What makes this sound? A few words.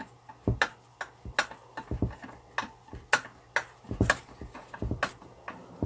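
screwdriver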